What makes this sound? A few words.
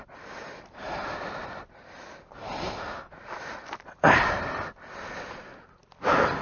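breathing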